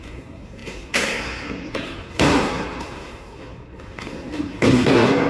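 Cardboard box being torn open by hand: packing tape ripped and flaps pulled apart, three loud rips about a second and a half to two and a half seconds apart.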